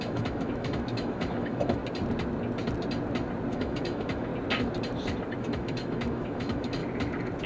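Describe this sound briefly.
Steady road and engine noise heard inside a Honda's cabin at freeway speed: a continuous tyre rumble and drivetrain hum, with a few faint ticks along the way.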